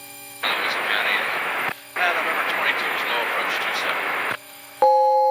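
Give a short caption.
Cockpit intercom audio: a low steady hum.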